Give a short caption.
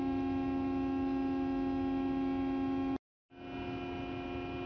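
Steady hum of a container ship's machinery heard from its own deck: a constant drone of several fixed pitches over a low rumble.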